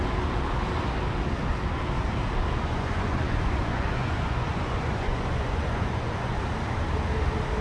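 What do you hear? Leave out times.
Steady road-traffic noise from a nearby highway, with wind rumbling on the microphone.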